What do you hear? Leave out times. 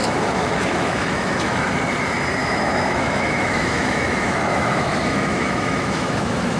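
Steady road traffic noise: a low rumble of passing cars.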